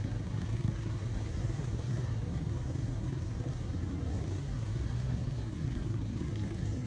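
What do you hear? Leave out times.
Quad (ATV) engine running at low speed and light throttle while the quad is driven through mud and up a dirt track.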